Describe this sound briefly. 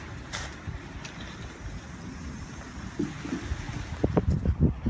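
Low, steady rumble of wind buffeting the microphone while the camera is carried on a walk.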